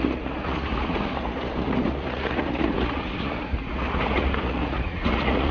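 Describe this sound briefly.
Mountain bike riding down a trail: a steady rush of wind and tyre noise over the ground, broken by frequent short knocks and rattles from the bike and the camera mount.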